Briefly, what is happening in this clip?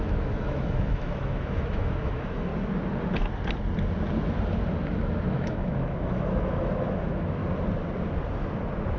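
Steady wind rush on the microphone over the rolling noise of wheels on asphalt.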